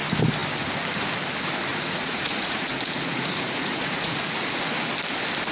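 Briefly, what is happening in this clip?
Heavy rain falling steadily on the street and driveway.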